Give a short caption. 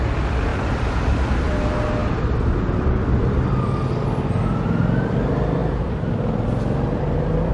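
Storm wind and breaking surf: a loud rushing noise that swells and eases in gusts.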